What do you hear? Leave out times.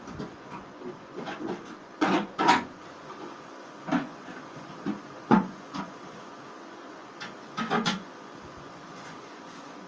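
Metal gullak (sheet-metal coin bank) being pried and bent open with a hand tool.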